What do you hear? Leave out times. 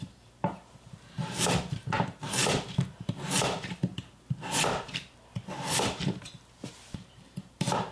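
Kitchen knife chopping Korean radish and onion on a wooden cutting board.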